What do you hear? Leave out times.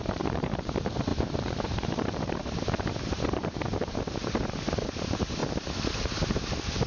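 Car driving down a winding mountain road, with road and engine noise and wind rushing on the microphone.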